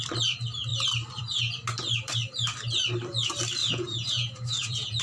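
Chicks peeping continuously, rapid short high calls falling in pitch, a few each second. A few sharp clinks of spoon and fork on a plate.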